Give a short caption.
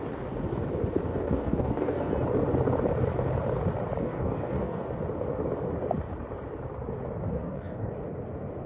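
Helicopter flying away in the distance: a steady rotor and turbine drone that grows duller as its higher sounds fade.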